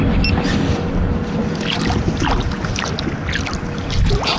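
Wind and small waves lapping against a fishing boat's hull, under a faint steady hum, with scattered light clicks and a couple of knocks near the end; the sound cuts off abruptly just before the end.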